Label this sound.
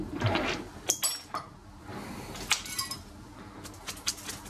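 metal clinks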